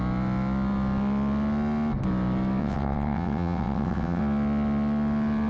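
Sport motorcycle engine at high revs under hard acceleration, heard through a helmet microphone, its note climbing slowly, with a quick gear change about one and a half seconds in and the pitch climbing again after it. Wind noise runs underneath.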